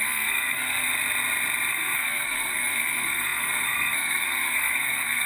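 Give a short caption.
Motorcycle engine running steadily under way, heard from a camera mounted on the bike near the front wheel, mixed with steady wind rush.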